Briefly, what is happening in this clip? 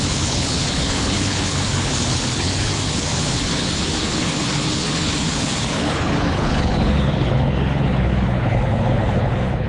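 Alcohol-burning Case IH light super stock pulling tractor making a pull: after a short spell of engine noise it launches.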